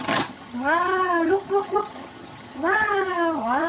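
A one-year-old's wordless high-pitched vocalising: two drawn-out squealing calls that rise and fall in pitch, about a second in and again near the end, with a brief rustle of a paper gift bag at the start.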